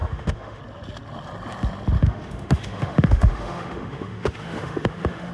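A swimmer's arm strokes splashing in sea water, with sharp splashes and low thumps at uneven intervals. The splashes are most frequent in the middle.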